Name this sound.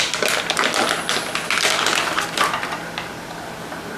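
plastic bag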